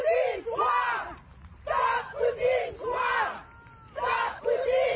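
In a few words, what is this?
chanting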